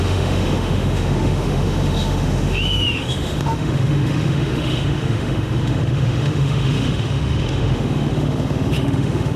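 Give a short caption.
Street traffic: vehicles driving past with a steady low engine and road rumble.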